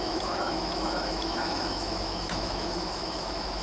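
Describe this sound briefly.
Crickets calling in a steady, high-pitched drone.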